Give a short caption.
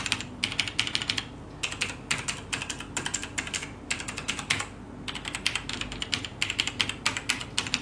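Fast typing on mechanical keyboards, a side-by-side comparison of clicky, tactile Razer Green switches and linear, non-clicky Cherry MX Black switches. The typing comes in several stretches separated by brief pauses, some sounding brighter and clickier than others.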